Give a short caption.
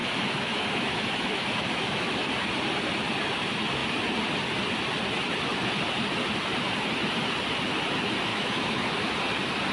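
Steady rushing of water falling and flowing over rocks at a waterfall and its rocky stream, an even, unbroken noise.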